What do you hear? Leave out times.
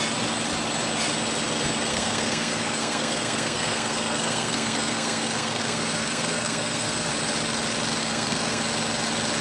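Belt grinder running steadily with a sanding belt over a contact wheel: a whirring hiss with a thin high whine and a low hum.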